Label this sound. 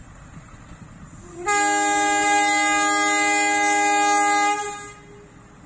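train horn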